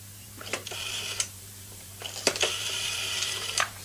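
Telephone sounds as a call is placed: two bursts of tone, each starting and ending with a click, the second about a second and a half long and roughly twice the length of the first.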